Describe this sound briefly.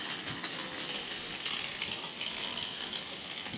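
Outdoor city street ambience: a steady hiss of distant traffic.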